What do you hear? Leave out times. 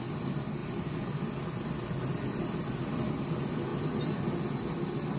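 1992 Clean Burn CB2000 waste oil furnace burner running on used motor oil with its oil pressure turned up: a loud, steady rushing noise of blower, air-atomizing nozzle and open flame.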